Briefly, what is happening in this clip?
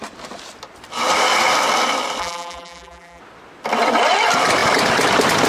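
A Lawn-Boy push mower's small gasoline engine, primed and cranked on its electric start. A few clicks come first.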